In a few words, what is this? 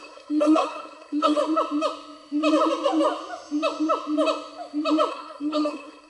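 siamang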